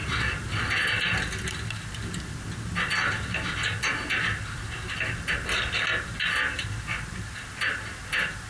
contact microphones on the fence that is in the forest
28 February, 14:55